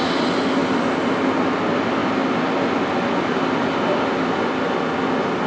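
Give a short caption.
Amtrak ACS-64 electric locomotive and its passenger cars rolling into the station.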